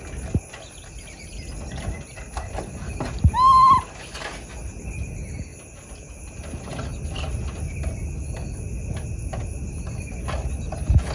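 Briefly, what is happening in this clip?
Baby macaque giving three short, high whistle-like coo calls, each rising and falling.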